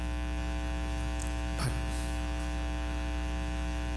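Steady electrical mains hum with many overtones, a low buzz carried through the sound system, broken only by one short spoken word about two seconds in.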